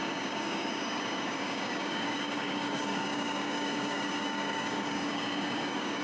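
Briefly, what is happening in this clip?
Vertical milling machine running steadily with an end mill cutting a pass through a metal block: a constant whine from the spindle and cutter over an even hiss from a nozzle blowing coolant at the cutter.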